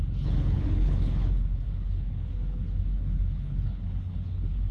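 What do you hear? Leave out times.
Steady low outdoor rumble.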